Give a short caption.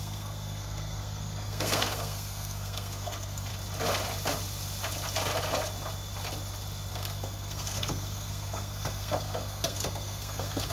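Dump truck's heavy diesel engine running steadily with a low, even pulse as the tipper body lifts.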